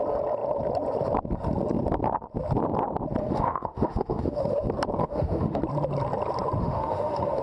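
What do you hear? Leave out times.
Steady, muffled underwater noise on a scuba dive, as picked up by a camera inside its underwater housing.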